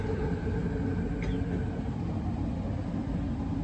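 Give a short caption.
Bombardier Innovia ART 200 light-metro train running on the Kelana Jaya Line: a steady electric whine from the drive over a continuous wheel-and-rail rumble.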